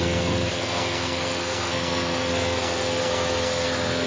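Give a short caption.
Cessna light aircraft's piston engine and propeller droning steadily in flight, heard inside the cabin with air rushing past.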